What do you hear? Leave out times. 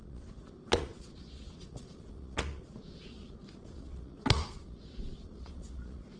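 High-hydration (80%) pizza dough being slapped onto a kitchen counter and folded over, the slap and fold method of building gluten.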